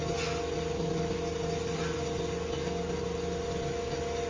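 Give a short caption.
A steady machine hum holding one constant tone, under faint scrubbing of a sponge dragged through wet paint on a metal panel.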